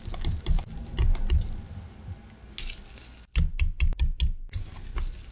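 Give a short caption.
Wire whisk and silicone spatula stirring thick corn custard cream with pieces of butter in a glass measuring jug: irregular wet squishing, with occasional sharp clicks.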